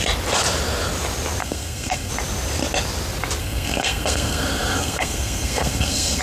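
Carving knife slicing small shavings off a wooden spoon handle while cutting facets: faint, short, sharp ticks at an irregular pace, a little under two a second, the strongest about three and a half seconds in.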